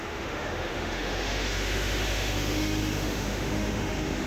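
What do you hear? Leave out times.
Road traffic crawling past at close range: car and van engines running and tyres on asphalt.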